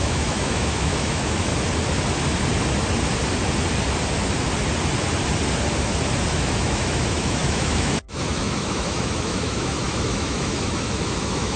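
Athabasca Falls' water rushing as a steady, loud wash of noise. It cuts out for a split second a little after eight seconds in.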